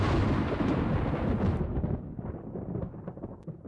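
A deep, thunder-like rumbling noise that fades steadily away. The hiss above it drops out about two seconds in.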